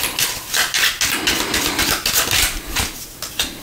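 Tarot cards being handled: a run of faint clicks and rustles as cards slide off the deck and are laid on the table, thinning out near the end.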